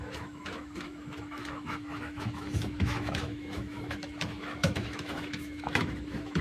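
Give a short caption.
Two golden retrievers play-fighting.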